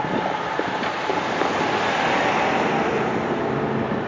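Loaded 130-car potash train moving away at track speed, its rear GE ES44AC distributed-power locomotives going off down the line: a steady rushing rumble of wheels on rail that swells about halfway through and then eases.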